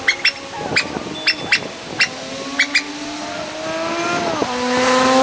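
Short, sharp bird calls repeated several times, then a passing motor vehicle's engine that grows louder over the last couple of seconds, its pitch dropping once about four and a half seconds in.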